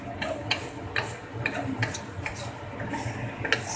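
Wooden spatula knocking and scraping against a wok while stir-frying noodles, a sharp tick about twice a second.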